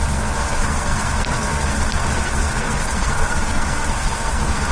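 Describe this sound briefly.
Kenworth truck's diesel engine droning steadily at cruise, heard inside the cab with road noise.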